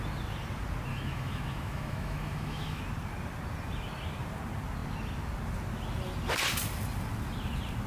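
A golf pitching wedge swung with a short swish, striking the ball with one sharp crack about six and a half seconds in.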